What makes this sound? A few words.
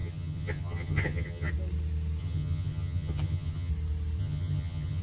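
pepper grinder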